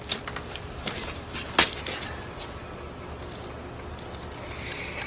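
Rush cord rustling and creaking against the wooden rails of a chair as it is pulled and wrapped around a seat corner, with a few sharp clicks, the loudest about one and a half seconds in.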